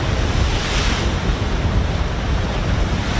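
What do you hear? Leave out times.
Wind buffeting the microphone over open sea, with the wash of waves.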